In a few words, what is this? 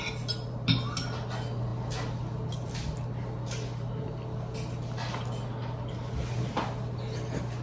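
cutlery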